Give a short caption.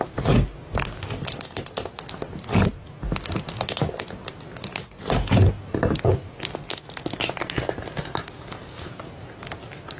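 Clear slime packed with small beads being squeezed, poked and stretched by hand.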